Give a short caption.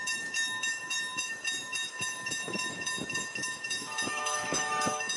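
NR-class diesel-electric locomotives hauling the Great Southern passenger train.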